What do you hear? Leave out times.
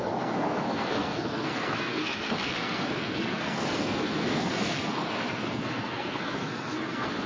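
Railroad cars crashing and tumbling down a steep hillside.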